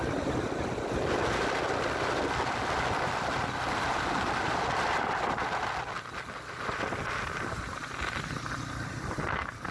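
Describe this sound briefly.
Motor vehicle engine running steadily while driving along a road.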